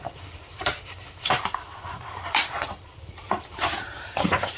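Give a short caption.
Paper pages of a picture book being turned and handled.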